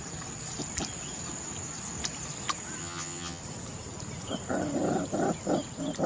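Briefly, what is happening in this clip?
Puppy growling and chewing while eating scraps, in two short rough bouts over a steady background hiss.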